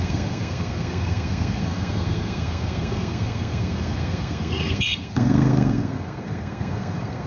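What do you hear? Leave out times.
Royal Enfield Shotgun 650 parallel-twin engines idling in stopped traffic, with a steady low rumble.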